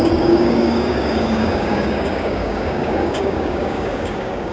Sound effects > Vehicles
A tram passing by in Tampere, Finland. Recorded on an iPhone 16's built-in microphone. This clip is recorded for the COMP.SGN.120 Introduction to Audio and Speech Processing course project work in Tampere University.
city, public-transport, tram